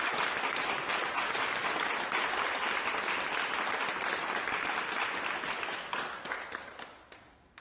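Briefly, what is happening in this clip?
Crowd applauding, a dense patter of many hands clapping.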